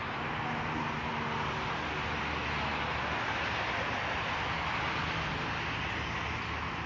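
Steady rushing traffic noise from vehicles on the road next to the playground, starting suddenly just after the start and holding at an even level.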